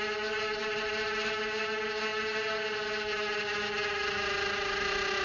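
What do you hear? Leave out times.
ZMR250 racing quadcopter's brushless motors and propellers whining steadily in flight, heard close up through the onboard camera.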